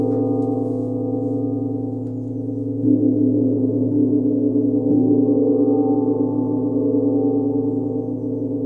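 Tibetan gong struck softly with a padded mallet, giving a deep, many-toned ringing hum. It swells again with fresh strokes about two and a half seconds in and a couple of seconds later.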